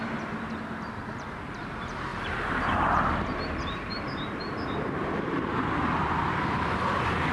Leipziger Str., Lutherstadt Wittenberg, Deutschland - Leipziger Str., 06888 Lutherstadt Wittenberg 220510-105245
Sachsen-Anhalt, Deutschland, 10 May 2022, 10:50